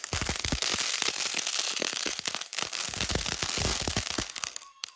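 Firecrackers going off in a rapid, dense run of cracks and bangs for about five seconds, with a couple of brief lulls, then stopping.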